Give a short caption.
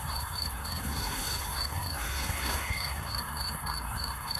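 Crickets chirping.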